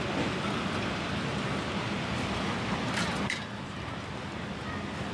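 Steady rumble of distant road traffic, with one sharp click about three seconds in, after which the background is a little quieter.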